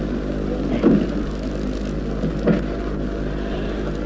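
A steady low hum runs throughout, with two short voice sounds about a second in and again near three seconds.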